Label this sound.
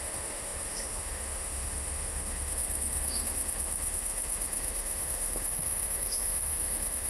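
cricket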